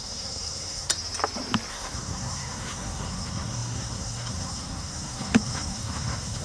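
Cicadas singing in a steady high-pitched chorus. A few sharp clicks break in, the loudest about five seconds in, and a low hum comes in about one and a half seconds in.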